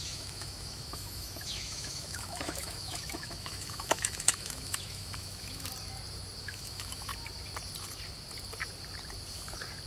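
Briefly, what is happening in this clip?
Wet sloshing, squelching and small splashes as a large fish is gutted by hand in shallow stream water, with a few sharper wet slaps.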